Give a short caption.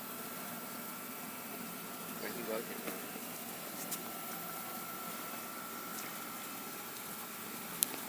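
Dog eating wet canned meat mixed with kibble from a stainless steel bowl, with a few sharp clinks, over a steady background hum.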